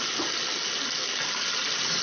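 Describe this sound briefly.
Water tap running steadily into a sink basin, filling it with water.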